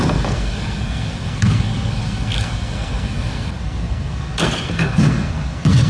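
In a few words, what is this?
soccer ball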